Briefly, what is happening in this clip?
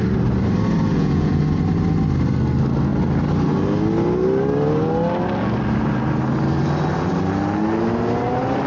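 Yamaha YZF-R6 inline-four engine accelerating.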